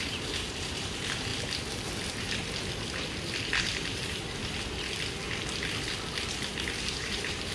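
Steady outdoor background noise with scattered light ticks like raindrops or drips falling on leaves and stone. A brief falling squeak comes just after the start.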